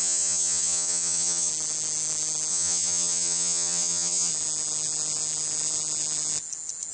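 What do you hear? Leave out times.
Desert cicada calling: a loud, steady, high-pitched buzz.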